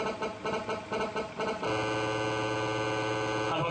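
Harmonium playing a quick run of short repeated notes, about five a second, then holding one steady reedy chord for about two seconds, which cuts off just before the end.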